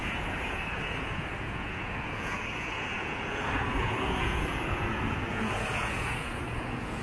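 Steady road traffic: cars and trucks passing on a multi-lane avenue, a little louder around the middle.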